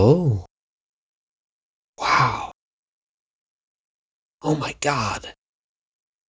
Speech > Solo speech
Oh! Wow!! OMG!!!
Different vocal expressions so simulate a character been suprised at something he sees. Made by R&B Sound Bites if you ever feel like crediting me ever for any of my sounds you use. Good to use for Indie game making or movie making. This will help me know what you like and what to work on. Get Creative!
Awe, Oh, OMG, Suprise, Suprised, Wow